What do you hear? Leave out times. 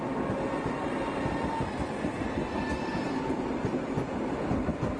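PKP Intercity Pendolino electric train moving along the platform close by.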